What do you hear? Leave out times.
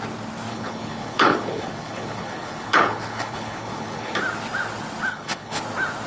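Rubber grommet being pressed and worked into a hole in a truck's sheet-metal taillight pocket: a few sharp clicks and knocks of hand and grommet against the metal.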